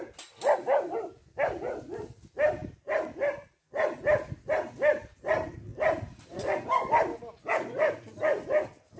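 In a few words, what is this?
dog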